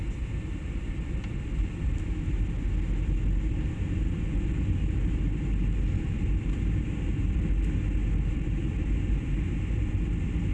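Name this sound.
airplane cabin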